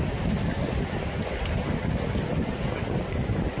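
Wind buffeting the microphone: a steady, low rushing noise.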